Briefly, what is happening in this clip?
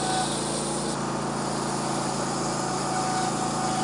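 Wood-Mizer LT15 WIDE portable band sawmill running steadily, its band blade cutting through a small eastern red cedar log.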